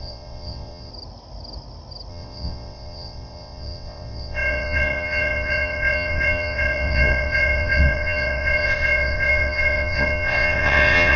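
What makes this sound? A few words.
train horn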